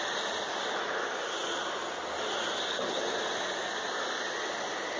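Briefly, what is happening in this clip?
Radio-controlled touring car running laps on a carpet track: a continuous motor and drivetrain whine that rises and falls as the car accelerates and brakes through the corners, over a steady rush.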